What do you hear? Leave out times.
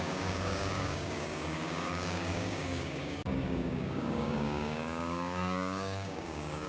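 Several small racing motorcycles revving hard at once, their engine notes climbing and dropping over and over as they accelerate, shift and back off through a corner.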